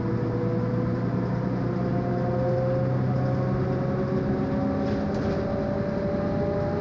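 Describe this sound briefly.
Leyland Lynx single-deck bus under way, its drivetrain running with a steady rumble and a whine that rises slowly in pitch as it gathers speed.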